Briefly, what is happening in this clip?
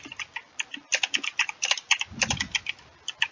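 Typing on a computer keyboard: quick, irregular runs of key clicks with short pauses between them.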